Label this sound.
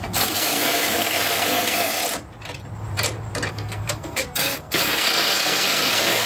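power driver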